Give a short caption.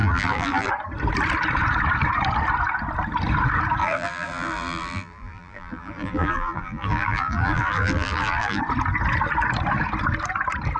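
Scuba diver breathing through a regulator underwater.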